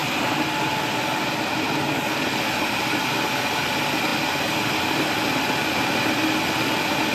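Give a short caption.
Food processor motor running steadily with a constant whine, kneading wheat-flour dough in its bowl.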